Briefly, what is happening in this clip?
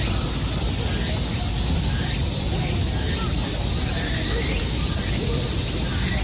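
Outdoor park ambience.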